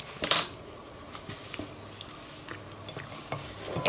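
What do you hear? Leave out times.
A person chewing a mouthful of soft cake close to the microphone, with short mouth clicks and smacks.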